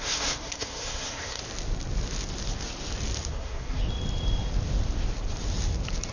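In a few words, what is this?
boat engine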